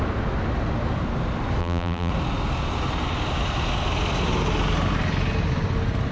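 Steady road traffic noise, dense and rumbling, starting abruptly a moment in.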